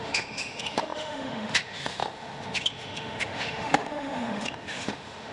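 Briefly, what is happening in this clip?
Tennis rally.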